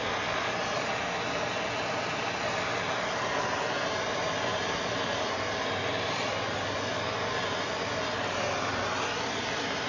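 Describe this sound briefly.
Handheld gas torch burning with a steady hissing flame as it heats a heat-shrink boot over a coax splice, the hiss wavering slightly in tone.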